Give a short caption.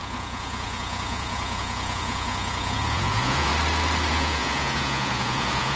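1969 Mercedes-Benz 280 SL (W113) fuel-injected inline-six idling with the bonnet open.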